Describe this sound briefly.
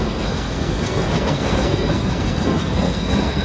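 Freight train cars rolling past a level crossing, a steady low rumble of wheels on rail.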